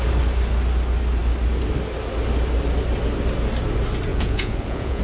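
A city bus standing at a stop with its engine running, a steady low rumble, with a couple of brief light clicks about three and a half to four and a half seconds in.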